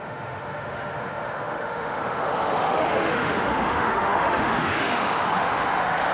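Cars passing close by on a highway: tyre and engine noise swelling as they go past, building about halfway through and staying loud.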